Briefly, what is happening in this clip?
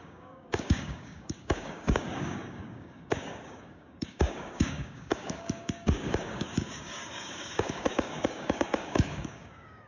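Consumer aerial fireworks going off in rapid succession: a dense string of sharp bangs and crackling bursts as shots launch from the ground and break overhead.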